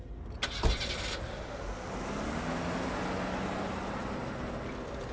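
A loud thump about half a second in, then a car engine running, its pitch rising as the car pulls away.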